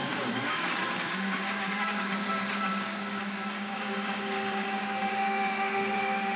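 Countertop blender running, blending pineapple, kale, ginger and water into green juice. Its sound is rough at first and settles into a steady motor hum about one and a half seconds in.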